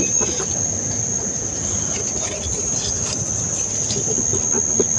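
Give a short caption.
A steady high-pitched insect trill, like crickets, holding one unbroken tone, with scattered light clicks and rustles of leaves.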